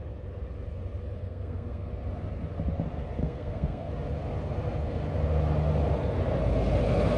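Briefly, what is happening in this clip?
A vehicle drives past on a snow-covered street.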